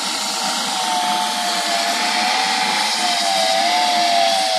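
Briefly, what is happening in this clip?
Drum floor sander running steadily as it sands a parquet floor: a loud motor whine whose pitch wavers as the machine is pushed and loaded.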